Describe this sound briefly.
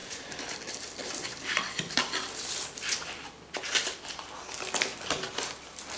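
Cardboard box and packaging being handled and opened by hand: a run of short rustles, crinkles and scrapes.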